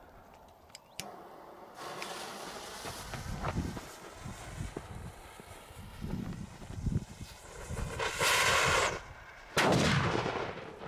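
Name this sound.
firecracker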